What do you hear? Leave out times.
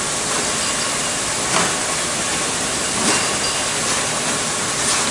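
Steady machine running noise with a constant hum, broken by a few faint clicks or knocks.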